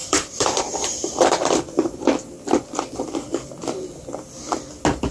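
Plastic food-storage container handled and its lid worked with the hands: a run of irregular plastic clicks and crackles.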